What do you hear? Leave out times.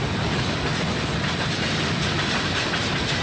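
Freight train of tank cars and autorack cars rolling past: a loud, steady rumble of steel wheels on the rails with repeated clicking.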